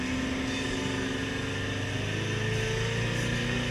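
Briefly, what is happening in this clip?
Truck engine heard from inside the cab while driving, its pitch rising slowly and steadily as the truck gathers speed, over a steady rumble of tyre and road noise.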